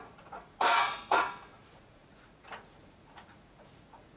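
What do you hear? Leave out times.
Metal bracket and stainless steel handwheel of a homemade fruit press being lined up and seated on its wooden frame: a scatter of metal clinks and knocks.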